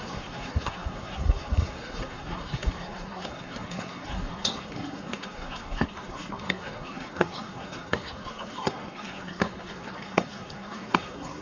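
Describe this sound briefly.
Small tiered garden water fountain trickling.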